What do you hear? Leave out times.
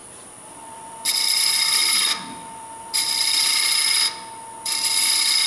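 Woodturning tool cutting into a small wooden bell spinning on a lathe, hollowing out its inside.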